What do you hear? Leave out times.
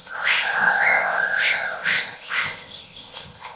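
Close-up chewing and lip-smacking of a man eating raw leafy greens and rice: many small wet clicks and crunches. A few short animal calls sound in the background.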